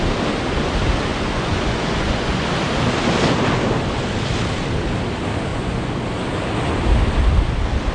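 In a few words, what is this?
surf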